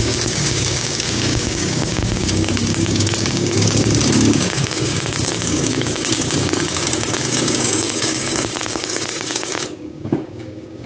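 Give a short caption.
Stick-welding arc crackling and sizzling steadily as a welding rod burns.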